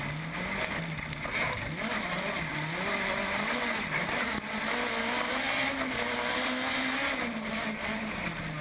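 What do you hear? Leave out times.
Volkswagen Beetle autocross car's engine heard from inside the cabin, its pitch rising and falling again and again as the driver accelerates and lifts.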